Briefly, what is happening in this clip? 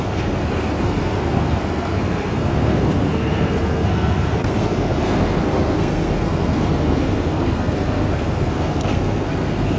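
Steady rumble of engines and machinery around a container ship at the quayside, with a few faint knocks.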